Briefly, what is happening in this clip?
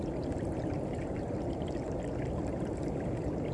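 Shallow stream flowing steadily over rocks, an even rush of water.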